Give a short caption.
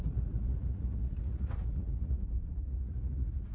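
Strong wind buffeting the microphone: a loud, gusty low rumble throughout.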